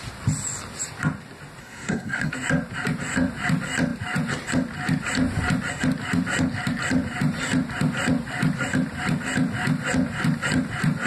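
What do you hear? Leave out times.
Bassoon reed tip profiler worked by hand, its blade carriage pushed back and forth over the reed so that each stroke gives a short scraping shave of the cane.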